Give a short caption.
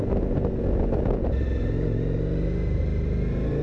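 Suzuki V-Strom 1000 XT's 90-degree V-twin breathing through an Akrapovič exhaust under way.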